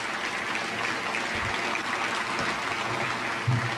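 Audience applauding in a large hall: a steady patter of many hands clapping, with a brief low bump near the end.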